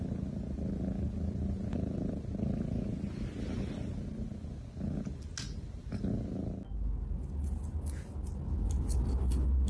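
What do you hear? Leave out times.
A long-haired domestic cat purring steadily in pulsing stretches while being stroked.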